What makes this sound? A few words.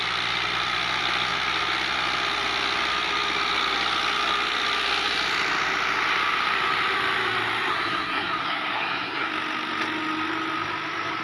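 tractor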